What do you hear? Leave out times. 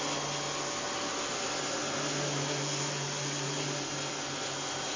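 Gerni 5000 electric pressure washer running, its motor and pump humming steadily under the hiss of the water jet blasting a concrete floor.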